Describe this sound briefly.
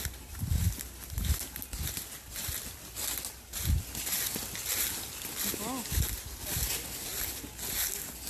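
Footsteps crunching and rustling through dry fallen leaves as several people walk, with a few low thumps and a couple of brief voice sounds.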